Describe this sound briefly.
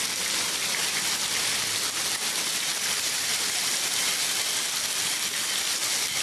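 Heavy rain pouring down onto a flooded street, a steady hiss of drops splashing into standing water.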